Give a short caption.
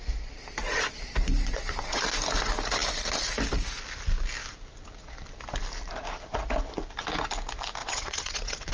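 Plastic wrap and packaging of a 2015 Topps High Tek football card box being torn open and crinkled by hand. It comes in three irregular spells of rustling, with small clicks and knocks as the box is handled.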